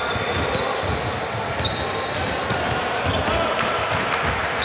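A basketball bouncing on a hard court during play, with irregular low thumps over a steady background of game noise and a few short high squeaks.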